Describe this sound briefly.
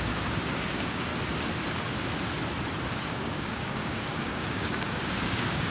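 Soft, steady outdoor breeze with very light city noise under it.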